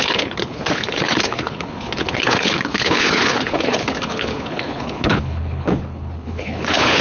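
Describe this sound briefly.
Plastic bags and packaging rustling and crackling in irregular bursts as trash is shifted around by hand in a dumpster, with small knocks.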